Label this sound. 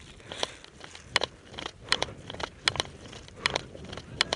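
footsteps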